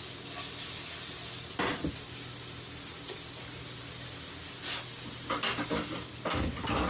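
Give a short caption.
Sliced sirloin steak sizzling in melted butter in a frying pan. The sizzle starts as the pieces hit the pan, and a utensil clatters against the pan several times as they are stirred.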